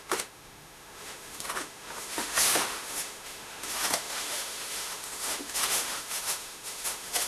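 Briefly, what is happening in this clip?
A cardboard box being opened: a blade slits the packing tape and the flaps scrape and tear, with many short scrapes and clicks.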